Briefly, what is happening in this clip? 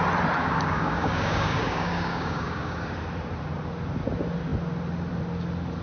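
Road traffic: a vehicle passes by.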